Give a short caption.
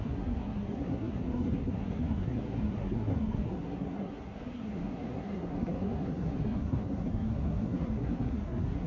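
Fire trucks' diesel engines running steadily, a loud constant drone with a low hum.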